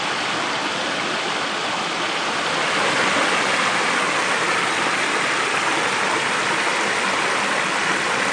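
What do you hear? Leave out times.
Running water of a stream, a steady rushing.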